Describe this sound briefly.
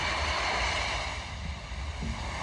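Sea waves washing on a rocky shore.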